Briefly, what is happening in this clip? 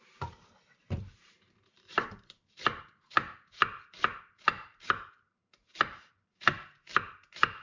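Chef's knife chopping garlic and onion on a wooden cutting board.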